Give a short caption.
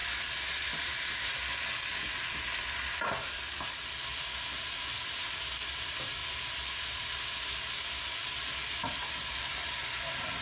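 Ground turkey frying in olive oil in a copper-coloured square pan: a steady sizzle, with a few sharp knocks of a wooden spoon breaking up and stirring the meat.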